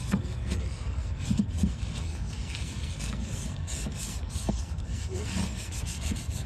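A paper towel rubbing and wiping across the ribbed non-stick plate of a small electric grill, with a few light taps and knocks against the grill now and then, over a low steady rumble.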